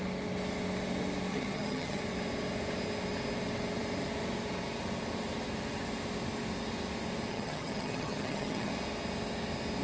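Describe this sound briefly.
Interior of a C151 metro train pulling into a station and coming to a stop: a steady hum from the train's motors and equipment.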